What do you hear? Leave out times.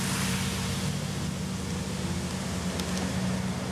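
Boat engines droning steadily over a constant rushing of water and wind; the drone shifts in pitch a couple of times.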